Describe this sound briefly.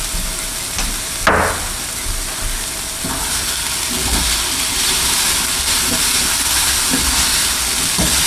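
Chickpeas sizzling in a nonstick frying pan as a liquid is poured over them and they are stirred with a wooden spoon, with a few sharp knocks of the spoon against the pan.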